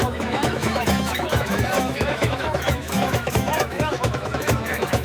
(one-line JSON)
{"title": "15O - Occupy Den Haag, Plein", "date": "2011-10-15 14:00:00", "latitude": "52.08", "longitude": "4.32", "timezone": "Europe/Amsterdam"}